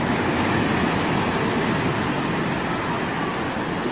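Steady rushing outdoor noise of wind and distant sea surf heard from high up, with faint far-off voices.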